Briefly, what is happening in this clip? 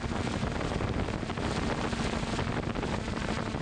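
DJI F450 quadcopter's four E300 brushless motors and propellers heard from its onboard camera: a steady, even-pitched buzz.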